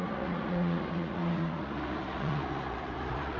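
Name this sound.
propeller aircraft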